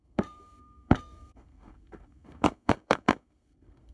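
Semi-automatic pistol shots: two single shots about two-thirds of a second apart, then a quick string of four shots at about five a second.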